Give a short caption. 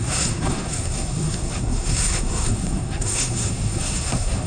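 Small boat's outboard motor running slowly with a steady low rumble as the aluminum boat comes in at low speed, with wind on the microphone.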